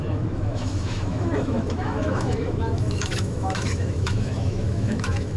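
Diced steak sizzling on a hibachi steel flat-top griddle, with metal spatulas scraping and clicking against the steel as the meat is stirred, over a steady low hum.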